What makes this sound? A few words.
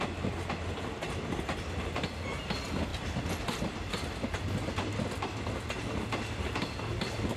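train carriages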